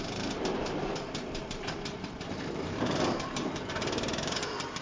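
Compact excavator's diesel engine running at work, a steady mechanical noise with many quick clicks and knocks over it.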